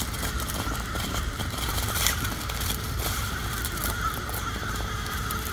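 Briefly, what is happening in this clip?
RC rock crawler's brushless motor (Castle 2280kv Slate) and gear drivetrain whining unevenly at crawl speed as it climbs over rocks. Scattered clicks and crunches come from its tyres on stone and pine needles.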